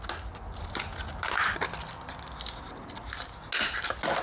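Plastic lure packaging crinkling and clicking as it is handled and opened, with louder crackles about one and a half seconds in and again near the end.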